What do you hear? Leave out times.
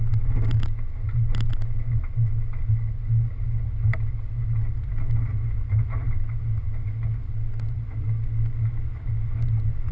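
Off-road 4x4's engine running at low speed as it drives along a rocky dirt track, a steady low drone heard through a hood-mounted camera. Occasional sharp knocks come from stones and the suspension.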